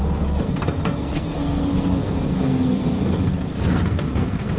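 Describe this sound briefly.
Skid steer running with its hydraulic brush-cutter attachment spinning, driving through undergrowth as brush and small saplings crunch and snap under the deck.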